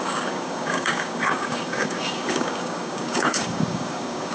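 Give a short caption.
Kitchen scissors snipping through a baked potato pancake on a plate, several sharp snips at irregular intervals.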